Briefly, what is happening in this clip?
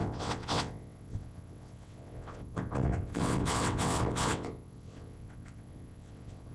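Cordless Milwaukee Fuel driver backing out three screws, one after another in three short runs. The last run ends in a rising whine.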